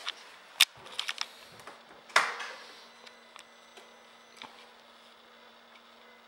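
Clicks and knocks from hands working the controls of a 2016 Harley-Davidson Street Glide, the loudest a noisy knock about two seconds in. A faint steady electrical hum with a thin high whine then sets in as the ignition comes on and the instrument panel lights up.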